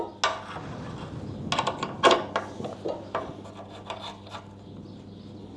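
Metal parts of a magnetic drill rig being handled and fitted: irregular scrapes, rubs and light knocks, with a cluster of louder clatters about one and a half to two and a half seconds in, over a faint steady hum.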